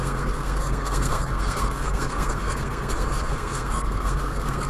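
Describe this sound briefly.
Small paintbrush working acrylic paint onto a black card sketchbook page: rapid scratchy brushing strokes, over a steady low hum.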